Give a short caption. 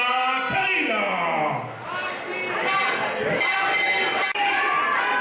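Wrestling crowd in a hall shouting and chattering, many voices overlapping.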